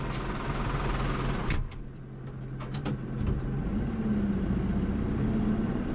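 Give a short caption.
New Holland TD75 tractor's diesel engine running steadily, heard from inside the cab.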